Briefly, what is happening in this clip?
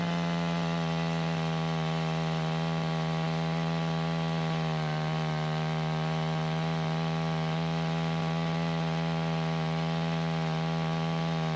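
Gas two-stroke chainsaw running at high revs while cutting through a small tree trunk.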